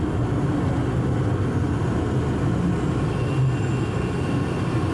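Atlanta airport Plane Train, a rubber-tyred automated people mover, running steadily through its tunnel, heard from inside the car.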